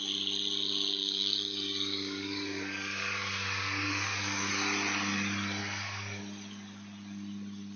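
Old, fully loaded diesel truck pulling uphill, its engine running at a steady pitch under heavy load. It grows louder as it passes close, loudest about four and a half to five and a half seconds in, then fades as it moves away.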